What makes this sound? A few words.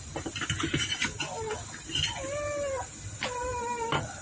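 rooster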